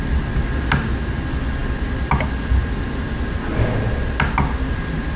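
Computer mouse clicking: a single click about half a second in, another a second and a half later, then two quick clicks near the end. A steady low hum of room and microphone noise runs underneath.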